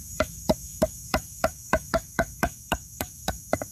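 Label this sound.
tapping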